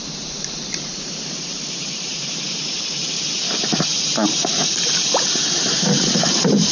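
Steady, high-pitched chorus of insects shrilling in the riverside trees, slowly growing louder. Over it come a couple of sharp clicks and, in the second half, a few short knocks and rustles from hands and pliers handling a small fish in the kayak.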